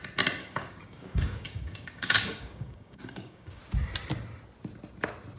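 Hand assembly of a metal-framed dog cot: sharp clicks and clinks of metal frame parts being fitted together, the loudest about two and a half seconds in, with a few dull knocks against the wooden floor.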